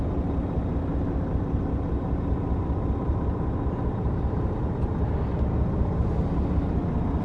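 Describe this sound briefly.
Scania R450 truck's 13-litre straight-six diesel idling steadily, heard from inside the cab.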